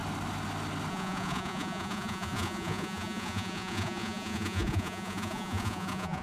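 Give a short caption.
Heavy diesel engine of earthmoving machinery running steadily.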